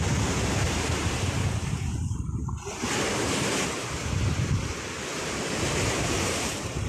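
Wind-driven lake waves breaking and washing up at the water's edge, the wash swelling and falling back every few seconds, with wind buffeting the microphone.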